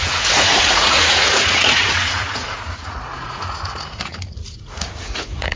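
Two toy race cars rolling down the track: a loud, even rolling hiss that fades away over about three seconds, followed by a few light clicks.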